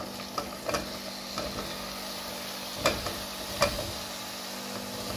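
Softened boiled carrot slices dropped by hand into a pan of hot butter and cardamom, sizzling softly, with a few light knocks of carrots and fingers against the plate and pan.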